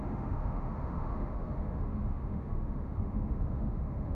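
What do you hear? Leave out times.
Steady low rumble of a car driving at road speed, heard from inside the cabin: tyre and engine noise.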